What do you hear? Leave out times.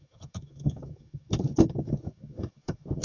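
Metal parts of a small bench vise being handled, knocked and slid on a wooden workbench: bunches of clanks, clinks and scrapes in three spells, with quiet pauses between.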